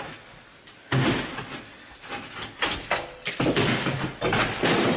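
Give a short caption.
A small wall safe being wrenched back and forth by hand in its wall opening, knocking and rattling irregularly against the wood framing and broken plaster.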